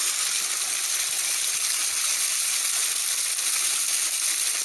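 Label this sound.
water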